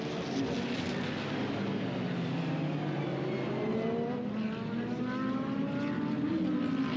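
Several race car engines running together as the field passes under a safety car. Their overlapping notes slide down and then climb again.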